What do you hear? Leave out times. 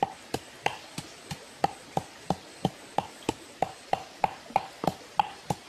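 A pestle pounding red chilies and salt in a mortar.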